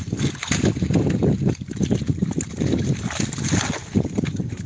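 Netted carp thrashing and splashing in shallow water, a busy, irregular sloshing and spattering that runs on without let-up.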